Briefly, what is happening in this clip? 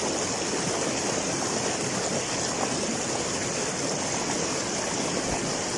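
A small river rushing and splashing over boulders in a short cascade: a steady, unchanging rush of water with a bright hiss.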